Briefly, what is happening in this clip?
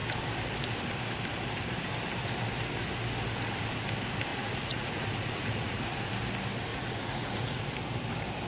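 Heavy rain pouring down steadily in a downpour.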